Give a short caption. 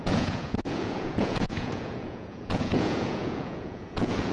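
A 66-shot King of Willows firework cake firing its shots one after another.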